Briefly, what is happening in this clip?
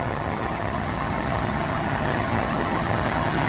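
A Siemens Desiro diesel multiple unit pulls away and passes close by, its diesel engine running harder as it accelerates.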